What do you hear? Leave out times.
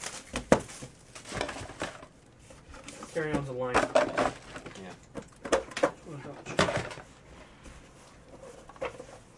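Cardboard trading-card boxes and cards handled on a table: rubbing and light tapping, with a few sharp knocks.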